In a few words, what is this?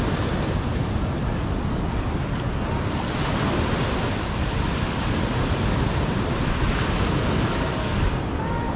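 ocean waves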